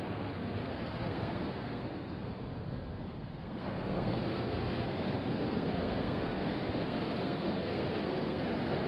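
Ocean surf washing onto a beach, with wind buffeting the microphone. The sound gets suddenly louder about three seconds in and stays steady after that.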